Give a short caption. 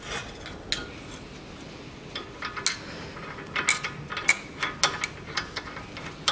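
Irregular metallic clinks and clicks from a steel tie rod end puller being fitted over the tie rod end and its screw turned down with a hand ratchet.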